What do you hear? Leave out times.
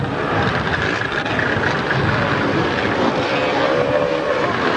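Several motocross dirt bike engines running and revving, their pitch wavering up and down.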